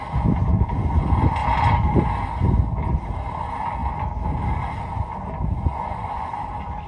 La Blanqueada Coronel Segui, Provincia de Buenos Aires, Argentina - Windmill, wind and birds
On a farm, on a very remote area of the Argentine Pampas. The windmill was turning though not working properly, that is why there is no sound of water coming out.
I thought it might be of some interest
6 July 2021